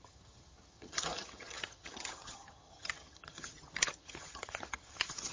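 Paper rustling and crinkling, faint, with scattered small crisp ticks, as paper is handled.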